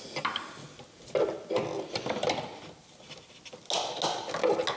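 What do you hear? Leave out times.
Hand tools and hose clamps clicking and knocking against engine parts as pliers are worked on the heater hose clamps behind the valve cover. There are scattered light clicks and rustles.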